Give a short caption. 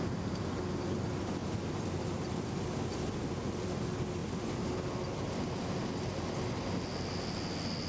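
Pull-type John Deere 360 combine threshing.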